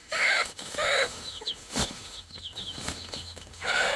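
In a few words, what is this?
chicken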